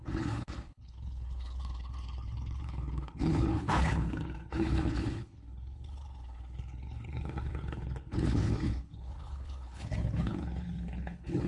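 Lion roaring: a long run of deep roars with several louder calls standing out, cutting off abruptly about a second before the end.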